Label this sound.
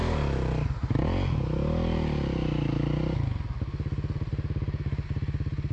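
dirt bike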